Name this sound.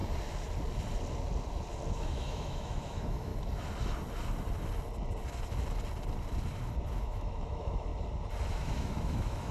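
wind noise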